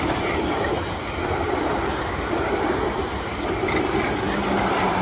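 Passenger multiple-unit train passing close by at speed: a steady rush and rumble of wheels on rail, with a faint steady low hum in the last second or so.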